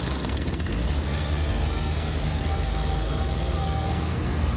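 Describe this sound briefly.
Rotax Max Evo 125 cc two-stroke kart engine.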